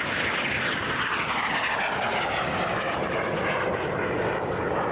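Aermacchi MB-339 jet trainer's turbojet engine during a low pass and pull-up into a steep climb, a steady loud jet noise whose pitch falls as the aircraft goes by.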